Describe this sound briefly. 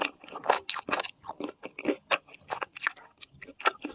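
Close-miked chewing and biting of a cream puff with a crisp top: soft crunches and wet mouth sounds in many short, irregular bursts.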